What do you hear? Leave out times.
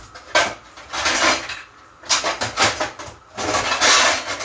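Metal pots, pans and lids clattering as someone rummages in a low kitchen cupboard, with separate knocks of the cupboard door or pans.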